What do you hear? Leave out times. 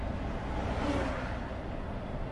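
Volvo truck driving on the road, heard from inside the cab.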